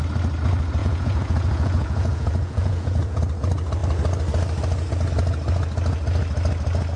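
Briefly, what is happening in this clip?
1992 Harley-Davidson Dyna Glide's 1340 cc Evolution V-twin idling steadily.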